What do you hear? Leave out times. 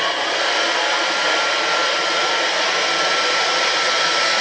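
Dyson V15 Detect cordless stick vacuum running on tile with its laser hard-floor head, picking up spilled tea leaves: a steady rush of suction with a high motor whine.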